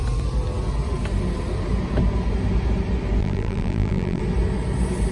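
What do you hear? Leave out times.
A car's engine idling, heard from inside the cabin as a steady low rumble.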